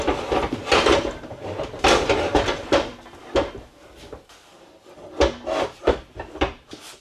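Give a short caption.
A heavy inverter cabinet being hooked onto its steel wall bracket.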